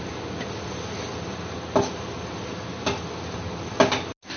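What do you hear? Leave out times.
Yeasted donut dough being kneaded by hand on a granite countertop: quiet handling under a steady hiss, with three light knocks.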